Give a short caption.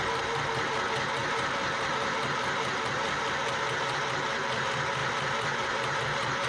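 Akiara mini electric sewing machine running steadily and stitching through cloth, its small motor driving the needle in a fast, even rhythm of strokes.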